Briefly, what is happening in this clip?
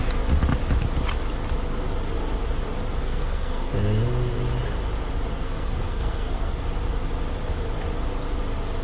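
Steady low background hum.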